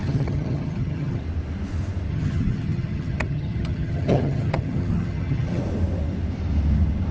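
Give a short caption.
Steady low rumble of a 25G passenger coach running along the track, heard from inside the carriage.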